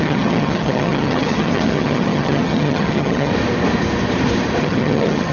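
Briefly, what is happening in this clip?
Empty open-top coal cars of a freight train rolling steadily past, their wheels clacking over the rail joints.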